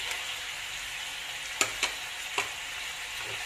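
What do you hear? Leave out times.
Fish-sauce, garlic and chili glaze simmering and sizzling around fried pomfret in a nonstick frying pan as the sauce reduces to a thick glaze. Now and then there is a sharp click of the spatula against the pan as the fish is turned.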